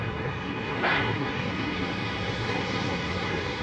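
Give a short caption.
A vehicle horn gives two quick toots.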